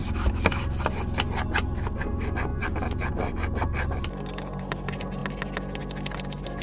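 Small stiff-bristled brush scrubbing a grimy plastic dashboard recess: a fast run of short rasping strokes.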